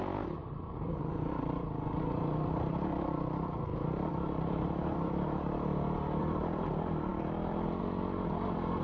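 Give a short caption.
Dirt bike engine running and revving up and down as the bike climbs over rock ledges.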